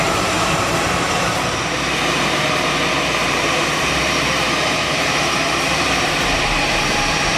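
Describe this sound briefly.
Jet engines of an Airbus A320-family airliner running at taxi power as it rolls slowly close by: a steady jet engine sound with a faint high whine.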